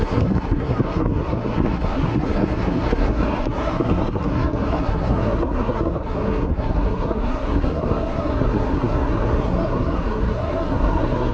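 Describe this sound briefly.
Ride noise on a RadRunner electric bike moving along a busy street: a steady low rumble with a constant whine, and road traffic passing.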